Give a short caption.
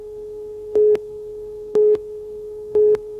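Videotape slate countdown beeps.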